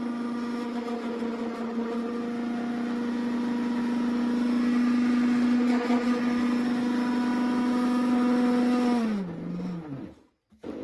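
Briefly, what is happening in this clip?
Electric mixer grinder (mixie) running steadily, grinding a dry roasted mix to powder.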